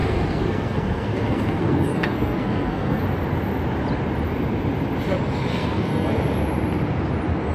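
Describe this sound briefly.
Steady road traffic passing close by, heavy trucks among the cars.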